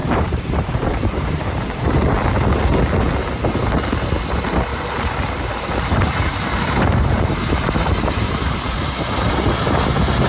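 Diesel engine of a Kenworth prime mover running at low speed as the truck pulls through and draws close, growing louder near the end, with wind buffeting the microphone.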